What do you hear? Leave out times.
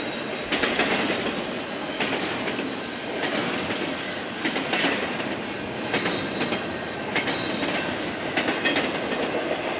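Double-stack intermodal freight cars rolling past: a steady rumble of steel wheels on rail, broken by repeated sharp clacks as wheel sets pass over rail joints.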